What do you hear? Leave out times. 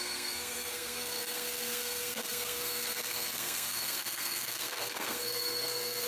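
Bagless upright vacuum cleaner running steadily with a constant whine over its hiss as it is pushed across carpet, with a few brief clatters as small bits of debris are sucked up.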